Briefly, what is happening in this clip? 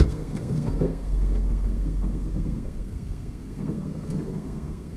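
Wind rumbling and buffeting on the microphone on an open boat, with water moving around the hull. A few sharp knocks come from someone moving about the boat, and a brief wavering high whine sounds late on.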